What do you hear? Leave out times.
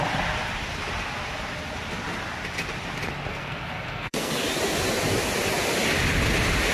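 Hurricane winds rushing through a tall bamboo thicket and trees: a steady rush of noise that swells and eases with the gusts.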